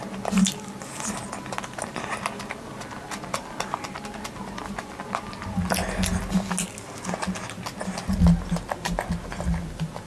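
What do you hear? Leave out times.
A person chewing and biting into a veg sandwich, with irregular wet mouth clicks throughout.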